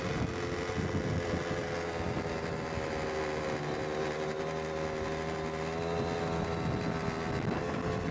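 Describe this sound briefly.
X-1 pocket bike's small single-cylinder engine running under way.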